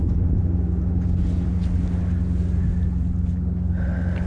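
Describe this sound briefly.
A motor running steadily with a constant low hum, with a few faint knocks over it.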